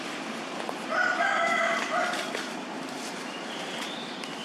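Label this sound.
rooster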